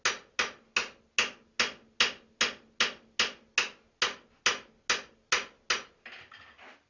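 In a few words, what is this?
hammer on anvil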